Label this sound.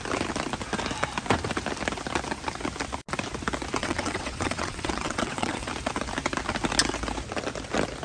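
rain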